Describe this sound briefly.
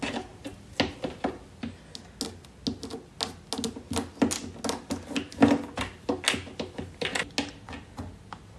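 Crunchy snack foods being pressed and crushed with fingers.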